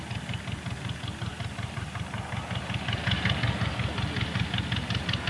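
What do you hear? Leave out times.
Two-cylinder John Deere tractor engine running with an even, rhythmic beat while pulling a rice-harvesting binder through the field.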